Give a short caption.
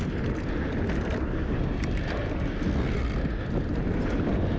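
Wind buffeting a GoPro's microphone on a fast mountain-bike descent, with the tyres running over a dirt trail and scattered clicks and rattles from the bike.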